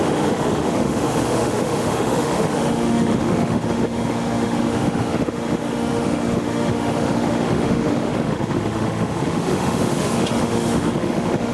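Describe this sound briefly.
Jet boat engine running steadily at cruising speed over a constant rush of water and wind, its note shifting slightly a few times, with brief hissy gusts now and then.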